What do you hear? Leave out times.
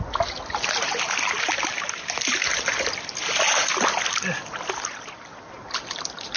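A small hooked brook trout splashing at the water's edge as it is scooped into a landing net, with scrapes and rustles of the net and shoreline brush.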